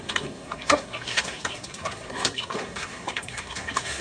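Chickens pecking feed from small plastic cups in wire cages: a scatter of light taps and clicks, with one louder knock about a second in.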